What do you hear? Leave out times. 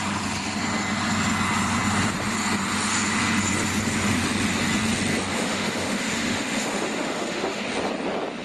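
Cessna 208B Grand Caravan's PT6A turboprop engine and propeller running as the aircraft taxis on grass.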